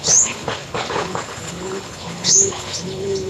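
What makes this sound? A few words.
pigeon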